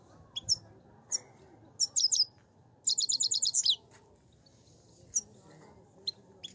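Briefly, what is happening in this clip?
Himalayan goldfinch singing.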